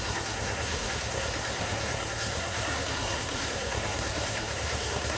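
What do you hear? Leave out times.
Mahindra Jivo 245 DI compact tractor's two-cylinder diesel engine idling steadily, with an even, rapid firing pulse.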